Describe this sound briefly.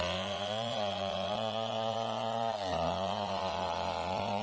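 Two-stroke chainsaw cutting through a jabon tree trunk, its engine note rising and falling with the load of the cut.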